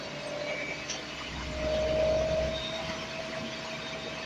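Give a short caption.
Cabin noise of a Scania L94UB single-deck bus on the move: its nine-litre diesel engine and road noise running steadily.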